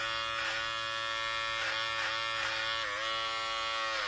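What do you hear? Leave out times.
Electric hair clippers cutting hair, their motor buzzing steadily.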